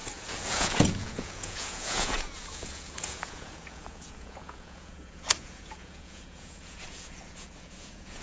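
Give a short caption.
Baitcasting reel being cast and retrieved.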